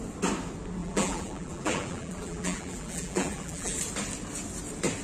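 Footsteps in sandals climbing concrete stairs, one sharp step about every three-quarters of a second.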